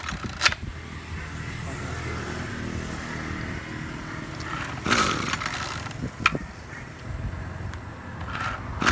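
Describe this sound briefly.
Echo 26cc two-stroke brush cutter engine being pull-started.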